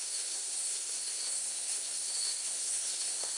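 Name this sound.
steam locomotive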